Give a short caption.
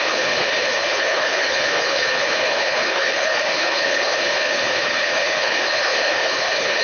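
Jet engine of a jet-powered drag truck running with a steady high whine over a roar.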